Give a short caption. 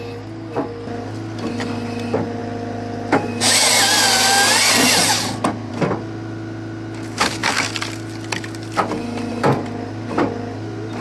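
Halverson 140 firewood processor working off a Cat 299 compact track loader.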